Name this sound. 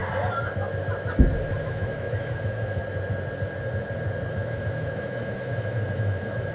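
drone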